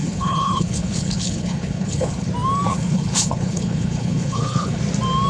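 Short, clear pitched animal calls, each about a third of a second long, repeated every second or two over a steady low hum.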